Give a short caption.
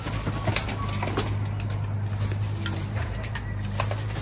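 Sulphur-crested cockatoos on a railing, with scattered light clicks and taps.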